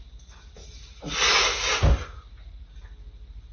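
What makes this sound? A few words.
breathing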